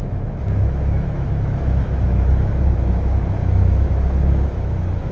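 Motorboat engine running underway, a steady low rumble.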